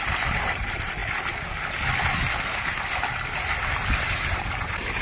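A stream of water pouring into a full metal pot and splashing over its rim, with steady running and splashing as fish are rinsed by hand in it.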